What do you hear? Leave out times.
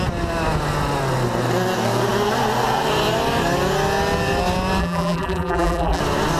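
IAME Leopard 125cc two-stroke kart engine at racing speed, its pitch dropping as it slows for each corner and climbing back as it accelerates out, again and again.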